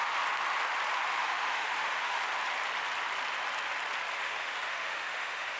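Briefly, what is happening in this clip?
Audience applauding, a dense steady clapping that slowly fades.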